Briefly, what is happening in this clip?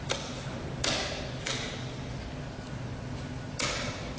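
Chess pieces knocking onto a chessboard: six short, sharp wooden knocks at uneven intervals, over a steady low room hum.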